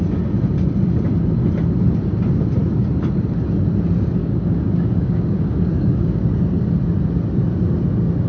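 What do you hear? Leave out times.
Steady cabin noise aboard an Airbus A330-300 airliner: an even engine and airflow rumble and hiss with a low steady hum.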